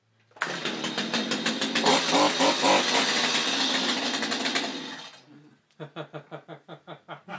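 A chainsaw bursts in loudly about half a second in and runs with a fast rattling beat for about five seconds, then dies away. Quick rhythmic laughter follows.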